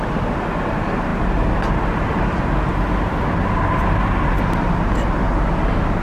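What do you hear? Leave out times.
Steady low rumble of a seagoing tug's engines as it passes along the river, under a constant outdoor noise haze.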